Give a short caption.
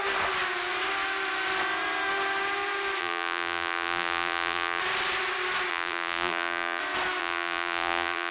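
Walkera Runner 250 quadcopter's brushless motors and propellers, heard from on board: a steady, high multi-toned whine whose pitch rises and falls as the throttle changes.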